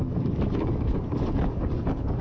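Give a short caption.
Mercury 40 hp outboard driving a 13-foot Boston Whaler under way, with heavy wind buffeting on the microphone and irregular knocks.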